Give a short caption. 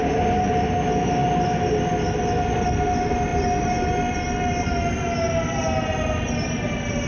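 Yokohama Municipal Subway 3000A-series train running through a tunnel.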